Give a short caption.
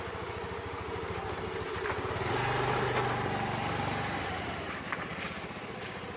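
Honda scooter's engine running as it rides off along a road.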